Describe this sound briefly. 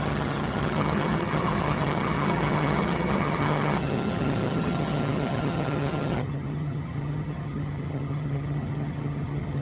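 Steady low engine drone of a RoGator self-propelled sprayer, heard inside its cab.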